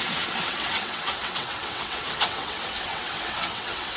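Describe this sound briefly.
Garden hose spray nozzle on its jet setting, blasting a hard stream of water against a dust-caked window screen and wire mesh: a steady hiss with faint spatters.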